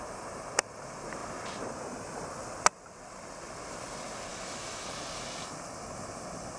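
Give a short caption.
Homemade potassium nitrate and sugar smoke bomb burning with a steady rushing hiss as it pours out smoke.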